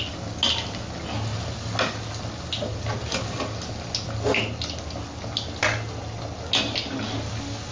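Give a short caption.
Hot oil sizzling steadily in a karahi as onion pakoras deep-fry, with many sharp, irregular clinks and scrapes of a metal spatula against the pan as the half-fried pakoras are lifted out.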